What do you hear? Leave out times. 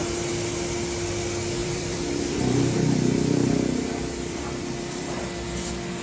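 Pressure washer jetting water onto a car's AC condenser fins.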